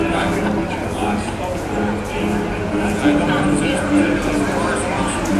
Amsterdam, Westerstraat - gallery
recorded in front of a gallery at westerstraat. theres a soundcollage playing at the entrance of the gallery, with local traffic passing by.
Amsterdam, The Netherlands